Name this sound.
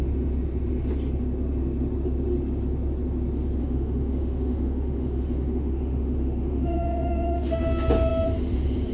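diesel railcar engine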